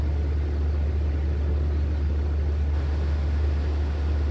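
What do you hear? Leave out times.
Steady low rumble of diesel railcar engines running at a station platform, with no marked rise or fall.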